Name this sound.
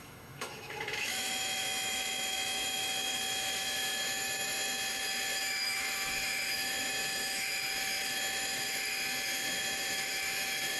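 valve refacer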